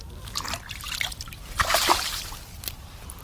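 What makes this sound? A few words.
water splash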